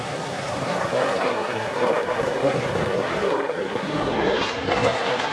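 Jet aircraft flying past at an air show: continuous engine noise that takes on a wavering, swishing tone from about halfway through.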